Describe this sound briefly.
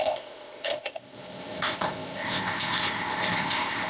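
Lego plastic pieces clicking and snapping together as Technic parts are fitted by hand.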